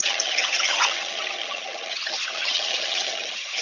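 Small sea waves washing in over a sandy shoreline, a steady wash of water.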